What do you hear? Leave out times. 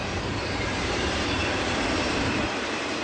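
Double-stack intermodal freight train cars rolling steadily past, wheels running on the rails.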